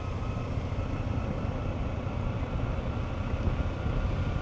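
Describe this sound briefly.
Kawasaki Ninja 300's parallel-twin engine running while the motorcycle is ridden, over a steady rush of wind and road noise.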